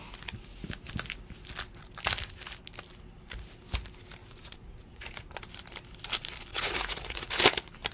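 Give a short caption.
Foil wrappers of Donruss basketball card packs crinkling and tearing as they are ripped open, with cards shuffled by hand. The noise comes in irregular bursts.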